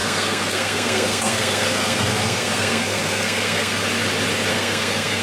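Combi boiler running as its central heating comes on: a steady fan-like noise with a low hum, and a single short click about one and a half seconds in.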